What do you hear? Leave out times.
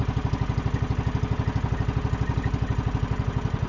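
Small boat's engine running steadily, a continuous even chugging.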